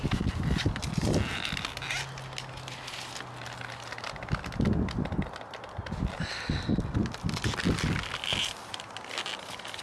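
Thin plastic plant nursery pot being handled, flexed and knocked while a rootbound plant is worked loose, giving irregular crackles and clicks, with low rumbling gusts of wind on the microphone.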